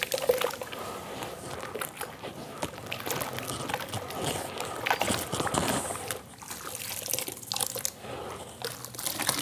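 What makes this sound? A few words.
wet sand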